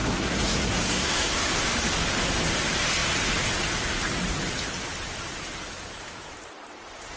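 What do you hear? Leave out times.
Heavy, torrential rain pouring steadily.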